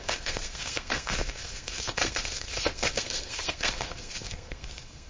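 A deck of tarot cards being shuffled by hand: an irregular run of quick papery flicks and clicks, thinning out near the end.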